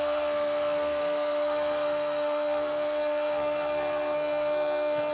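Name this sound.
commentator voice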